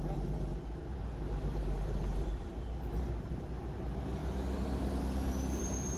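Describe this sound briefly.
Caterpillar 3406E diesel in a Kenworth W900L, heard from inside the cab while the truck drives down the highway.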